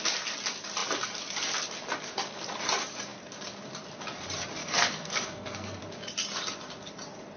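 Lay's potato chip packets crinkling and crackling as they are torn open by hand and the chips pulled out, a dense run of sharp crackles.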